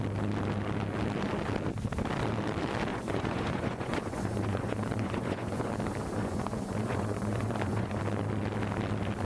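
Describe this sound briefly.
Hexacopter's six DJI E310 motors and propellers humming steadily while it hovers, with wind rushing over the microphone.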